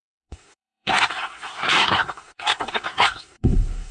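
Soft rustles of paper book pages being leafed through, mixed with breathing close to the microphone, in irregular bursts after about a second of silence, with a low bump near the end.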